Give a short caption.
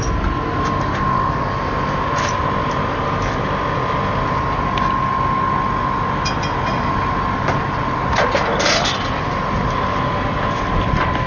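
Steady drone of rooftop machinery: a constant high whine over a low hum.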